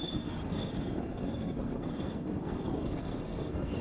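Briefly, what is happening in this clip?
Wind rushing over the phone's microphone on a moving motorcycle, a loud steady noise over the bike's running and road noise.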